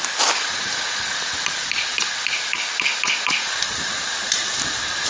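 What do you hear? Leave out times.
A quick run of about eight sharp, slightly ringing clicks as a tent corner is staked out with a peg and guyline, over a steady hiss.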